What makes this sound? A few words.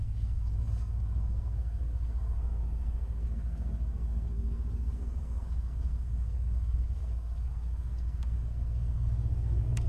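bird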